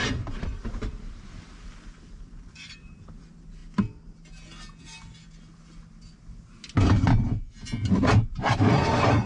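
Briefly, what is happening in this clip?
Steel console-safe sidewall panel being worked into place over its mounting studs inside a truck's centre console.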